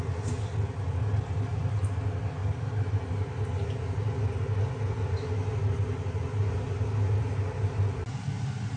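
A steady low motor hum, with no rhythm or change in pitch, that stops about a second before the end as a woman starts to speak.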